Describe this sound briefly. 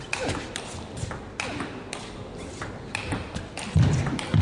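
Table tennis rally: the celluloid ball clicking off the rackets and the table in an irregular back-and-forth.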